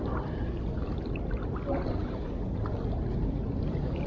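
Steady low rush of water lapping, with a few faint small clicks.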